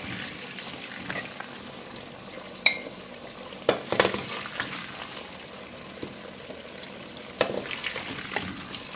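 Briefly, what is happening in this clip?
Diced potatoes frying in hot oil in a thick-bottomed kazan, a steady sizzle, at the half-fried stage where they start to stick. A slotted metal skimmer clinks and scrapes against the pot now and then as the potatoes are scooped out.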